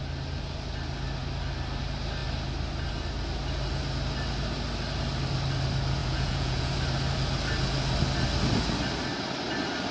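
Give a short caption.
Norfolk Southern GE diesel locomotives, an ES40DC and an AC44C6M on the point, lead a freight train out of a tunnel and past. The engine drone and rail noise grow steadily louder as they approach.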